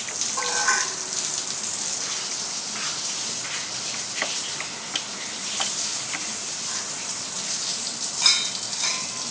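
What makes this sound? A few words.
metal clinks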